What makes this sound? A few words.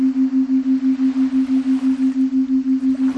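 tone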